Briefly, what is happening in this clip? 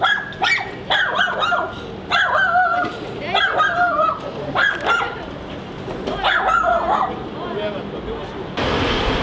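A dog yelping and whining.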